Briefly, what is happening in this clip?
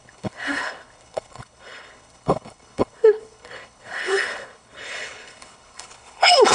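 A woman sneezing wetly and snottily into a tissue: a series of short sneezes and sharp breaths.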